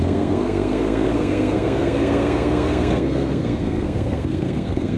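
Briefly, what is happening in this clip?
Racing ATV engine running hard under load, its pitch rising and falling over and over as the rider accelerates, shifts and backs off.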